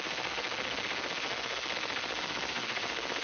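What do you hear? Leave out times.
2008 Kawasaki Ninja 250R parallel-twin idling through an aftermarket Dan Moto exhaust, a steady, fast, even pulsing, freshly started after sitting three days.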